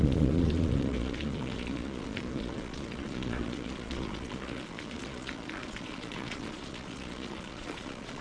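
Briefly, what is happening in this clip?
Gravity-feed airbrush spraying paint: a steady hiss with a fine crackle.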